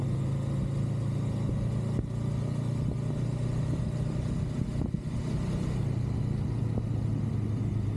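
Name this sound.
motorcycle engine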